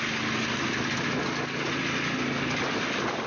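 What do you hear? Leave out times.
Side-by-side utility vehicle driving on a wet, stony track, its engine running steadily with tyre noise.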